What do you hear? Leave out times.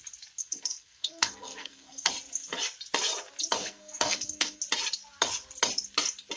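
Metal ladle stirring garlic in a wok, scraping and knocking against the pan in quick irregular strokes over a light sizzle, as the garlic is sautéed in hot oil.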